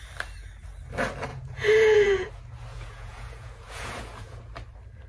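A woman's short exasperated vocal sound about two seconds in, slightly falling in pitch. Around it are faint rustles and small clicks of her working a stuck zipper on a pair of leather pants, a zipper that turns out to be broken.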